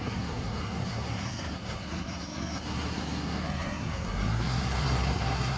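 Truck engine and road noise heard from inside the cab, a steady low hum with no speech. About four seconds in, past an all-way stop, the engine's hum grows louder as the truck pulls away.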